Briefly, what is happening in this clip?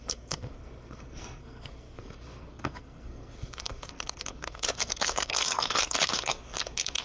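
Trading cards and crinkly plastic being handled by hand. A few light clicks.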